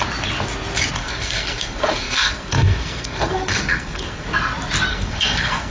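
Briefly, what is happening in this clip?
Kitchen knife scraping and clicking on a whole rockfish and a plastic cutting board, in faint, irregular short strokes, as the fish is cleaned for its gills and guts to be removed.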